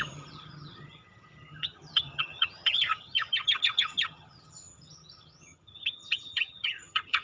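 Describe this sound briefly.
Striated grassbird (cica koreng) singing.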